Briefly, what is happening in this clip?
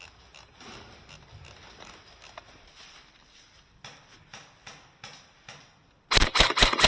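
Airsoft electric rifle firing full-auto bursts.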